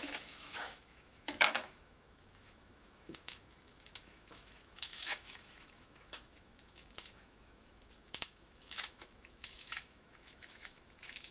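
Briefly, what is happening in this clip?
Dry, papery onion skin being peeled and torn off with a small knife, in irregular crackling rips.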